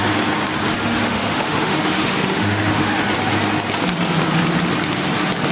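Dense, continuous roar of a large celebrating crowd, with fine crackling and popping throughout and low steady tones beneath it.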